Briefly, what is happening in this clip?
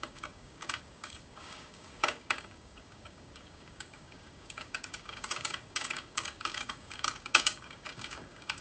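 Scattered small clicks and taps of a screwdriver driving the screws that hold a laptop motherboard in place.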